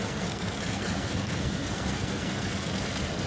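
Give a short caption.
FG-1D Corsair's Pratt & Whitney R-2800 18-cylinder radial engine cold-starting: it turns over, fires unevenly with pops and gaps.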